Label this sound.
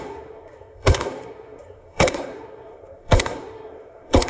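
rifle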